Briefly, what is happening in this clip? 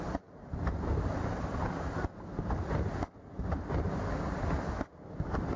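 Aerial firework shells bursting in rapid succession, heard as a dense, continuous low rumbling barrage, with the sound dropping out briefly many times.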